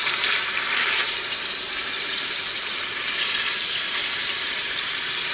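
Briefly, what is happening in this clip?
Chicken breasts sizzling as they sear in the Instant Pot on sauté, a steady sizzle with scattered pops.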